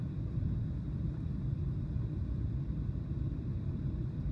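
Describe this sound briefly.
Cabin noise of a Boeing 737 on final approach and landing: a steady low rumble of engines and airflow.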